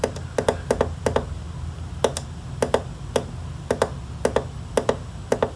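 Push button on a Gotek floppy emulator's front panel clicking about two dozen times at an uneven pace of a few presses a second, stepping through the list of disk images on its USB stick. A low steady hum sits underneath.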